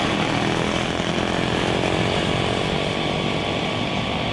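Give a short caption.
Airbus A350 with Rolls-Royce Trent XWB turbofans running as the jet rolls along the runway.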